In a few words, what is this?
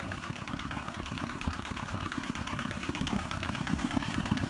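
tractor engine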